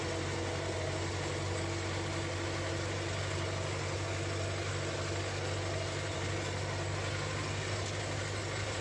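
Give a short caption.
MTZ-50 tractor's four-cylinder diesel engine running steadily at a constant speed, heard from inside the cab while it pulls a ZTR-165 rotary mower through grass.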